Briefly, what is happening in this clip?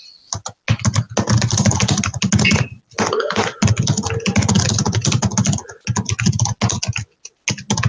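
Typing on a computer keyboard.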